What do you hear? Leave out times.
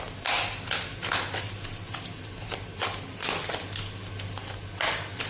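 Tarot cards shuffled by hand: about a dozen sharp, irregularly spaced snaps of cards against each other, over a low steady hum.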